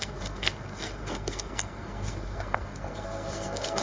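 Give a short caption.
Kitchen knife scraping the seeds and bitter white pith out of a halved green papaya: a run of short, irregular scraping strokes, the flesh rasping against the blade.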